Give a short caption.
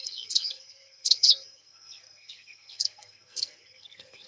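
Pipit nestlings begging.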